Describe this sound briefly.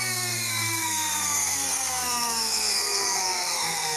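Washing machine universal motor spinning anti-clockwise, its whine falling steadily in pitch as it slows down.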